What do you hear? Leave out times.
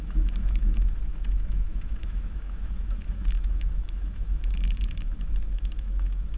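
Subaru XV driving along a loose dirt track, heard from a camera mounted beside the front wheel: a steady low rumble of tyre and wind noise, with scattered ticks of gravel and grit under the tyre.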